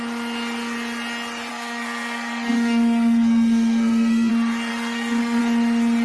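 Fisch electric orbital sander running with a steady motor hum as it sands a plywood tabletop, growing louder about two and a half seconds in.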